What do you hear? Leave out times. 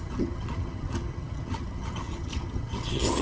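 Close eating sounds: chewing a mouthful of leafy sprout salad.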